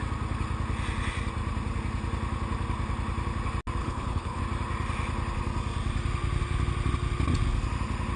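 Can-Am Outlander 1000 ATV's V-twin engine idling steadily close by, with one brief knock near the end.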